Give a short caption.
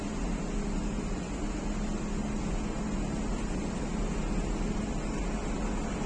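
Steady engine hum and tyre and road noise inside a vehicle's cabin, driving at an even speed.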